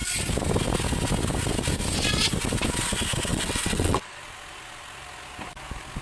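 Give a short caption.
Rotary tool on a flexible shaft cutting through PVC pipe, its motor whine dipping and rising under load.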